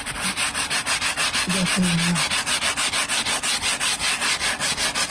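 Small scrub brush with short bristles scrubbing foamy leather cleaner into a leather car seat, in quick, even back-and-forth strokes at about eight a second.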